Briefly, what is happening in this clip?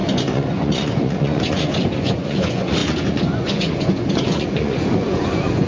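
Open passenger carriages of a 2 ft gauge railway rolling along, the wheels rumbling and clattering on the track.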